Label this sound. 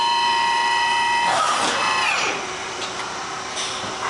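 CNC machine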